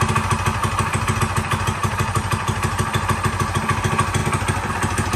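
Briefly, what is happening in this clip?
Coleman BT200X mini bike's small single-cylinder four-stroke engine, fitted with an aftermarket header, idling steadily with a rapid even exhaust pulse.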